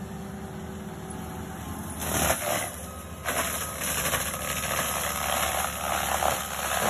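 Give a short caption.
Compact track loader's diesel engine running under load while its forestry mulcher drum spins and grinds through brush and small trees, in loud uneven bursts.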